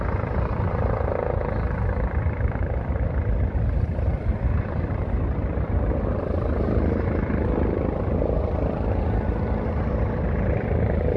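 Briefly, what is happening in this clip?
Helicopter flying at a distance.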